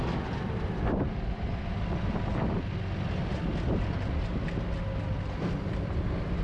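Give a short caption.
Type 73 large truck running, heard from its open cargo bed.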